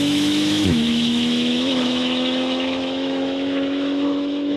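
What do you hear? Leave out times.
Porsche 911 GT2 RS Clubsport 25's 3.8-litre twin-turbo flat-six under hard acceleration.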